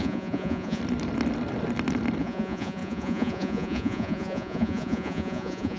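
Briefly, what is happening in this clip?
GE dishwasher running through its cycle: water spraying and sloshing inside the tub, with a faint steady whine.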